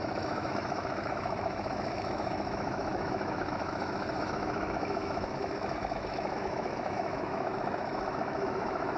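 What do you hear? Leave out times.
Class 37 diesel locomotive's English Electric V12 engine running with a steady throb as the locomotive hauls its coaches out of the station.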